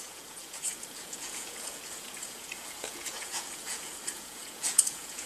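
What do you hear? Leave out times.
Litter of 5-to-6-week-old miniature schnauzer puppies eating together from a shared metal bowl: soft, faint eating sounds with scattered small clicks.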